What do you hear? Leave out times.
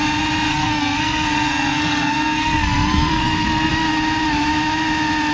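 Electric motors and ducted propellers of a GEPRC CineLog35 cinewhoop FPV quadcopter making a loud, steady whine as it holds an even throttle.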